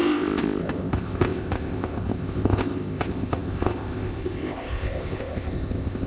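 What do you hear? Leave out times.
Several motorcycle engines running close by, a steady rumble.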